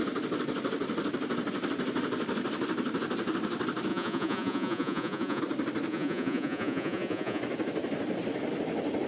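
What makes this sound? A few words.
steam locomotive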